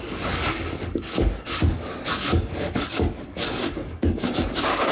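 Rustling and rubbing of a wallpaper mural sheet being peeled back and pressed by hand against a ceiling, with several soft knocks.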